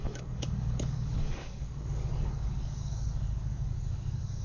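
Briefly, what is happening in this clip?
Light metallic clicks and clinks of pliers working a governor spring and its linkage wire on a small engine's carburetor linkage.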